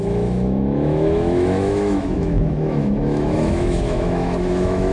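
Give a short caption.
Shelby GT350's 5.2-litre flat-plane-crank V8 exhaust heard from inside the cabin while driving.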